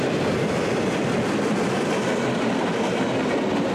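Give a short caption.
CSX freight train cars rolling past close by, their steel wheels making a loud, steady noise on the rails.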